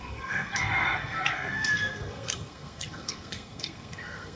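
A rooster crowing faintly in the background for about a second and a half, starting about half a second in, over scattered light clicks of hand-eating from steel plates.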